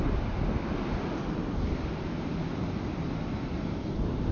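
Steady rush of white water pouring over a river spillway.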